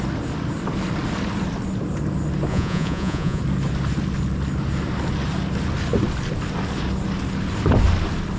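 Boat wake waves hitting the plastic hull of a small Sun Dolphin American 12 jon boat taken broadside: two low thumps, the second about two seconds before the end, over a steady low hum and light wind.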